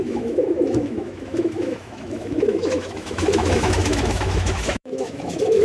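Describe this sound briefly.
Domestic pigeons cooing.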